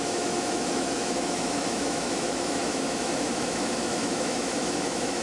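Atlas Copco GA11 15 hp rotary screw air compressor running with its sound-dampening enclosure panels on: a steady hum over an even hiss.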